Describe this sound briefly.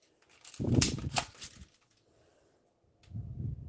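Plastic toy AK-47 rifle being handled, with sharp plastic clicks from it.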